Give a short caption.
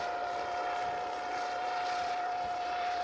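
A drone's propellers and motors in flight, making a steady whine that holds nearly one pitch over a broad rushing noise, while carrying a full payload.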